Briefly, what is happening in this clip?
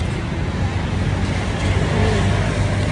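Steady road traffic: a continuous low rumble of passing vehicles.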